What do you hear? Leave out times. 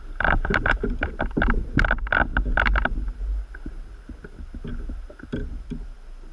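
Choppy water slapping and knocking irregularly against a plastic kayak hull, over a low rumble of wind and water, with a faint steady high tone.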